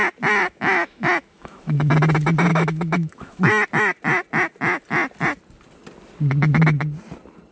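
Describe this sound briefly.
Mallard duck call being blown.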